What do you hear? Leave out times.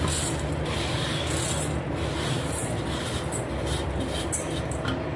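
Raw rice grains being rubbed and swished by hand in a steel bowl during washing, a steady gritty rubbing with repeated short hissy strokes.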